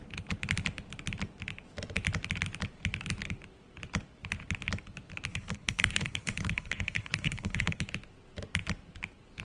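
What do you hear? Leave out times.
Steady fast typing on an OwLab Voice65 mechanical keyboard with lubed and filmed Alpaca linear switches, a polycarbonate plate, Poron foams and PBT Cherry-profile keycaps, the board resting on a bare desk without a mousepad. A dense run of keystrokes broken by a few short pauses.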